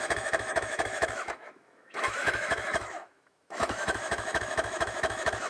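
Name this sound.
motorcycle engine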